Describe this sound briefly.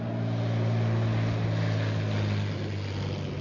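Beech A36 Bonanza's six-cylinder piston engine and propeller droning on landing approach.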